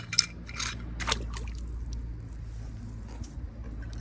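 Light clicks and taps of small die-cast metal toy cars being handled and set down on a stone ledge, over a low steady rumble.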